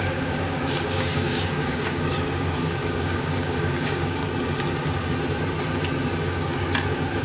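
Miso soup being ladled from a stainless steel pot into a bowl, with a few light clinks of the ladle, over a steady mechanical hum.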